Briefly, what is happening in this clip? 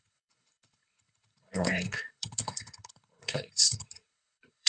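Soft, quick keystrokes on a computer keyboard as a line of text is typed.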